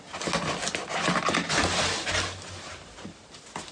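A cardboard shipping box being opened by hand: scraping and rustling of the cardboard lid and flaps with a few sharp clicks over the first three seconds or so, then quieter.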